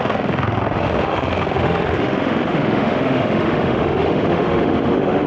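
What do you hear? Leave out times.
Sikorsky CH-53E Super Stallion heavy-lift helicopter in a hover and lift-off with an underslung load.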